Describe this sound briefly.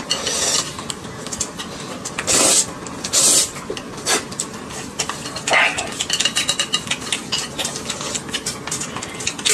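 Eating sounds at a table: scattered light clinks of a small spoon in a glass cup and of chopsticks against a plate.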